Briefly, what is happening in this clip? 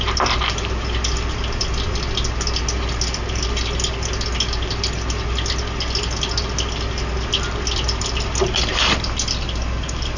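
A cat playing with a small ball on a wooden floor.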